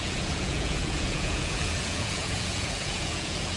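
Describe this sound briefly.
Wind buffeting the microphone over the steady wash of a choppy sea.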